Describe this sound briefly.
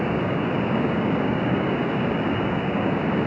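Steady hiss of a BS 1.0 jet alcohol stove burning methanol under a stainless steel mug of water being heated toward a boil.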